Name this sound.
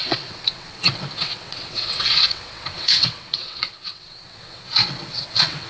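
slime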